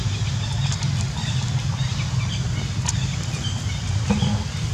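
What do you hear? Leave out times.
Outdoor ambience: a steady low rumble with faint high chirps and a few soft clicks scattered through.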